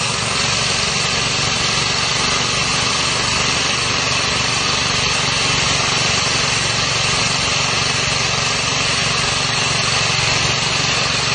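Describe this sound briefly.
Core drilling machine running steadily, its water-fed core bit cutting down into a concrete block: a continuous, even machine noise.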